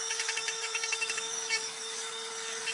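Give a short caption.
Small handheld electric rotary tool running with a steady high whine, its spinning bit scratching into a board surface in quick runs of short strokes as it engraves lines and dots.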